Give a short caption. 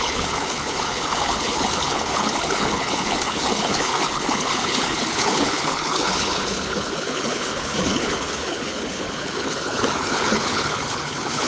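Muddy floodwater rushing steadily out through a breach in a beaver dam as the dam is cleared, a continuous stream-like rush of churning water.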